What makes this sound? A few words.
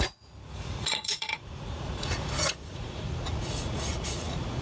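hammer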